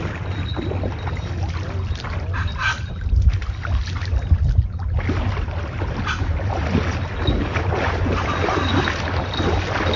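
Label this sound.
wading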